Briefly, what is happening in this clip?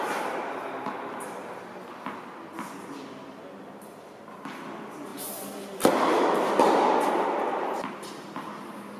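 Tennis rally on an indoor court: sharp pops of the ball off racket strings.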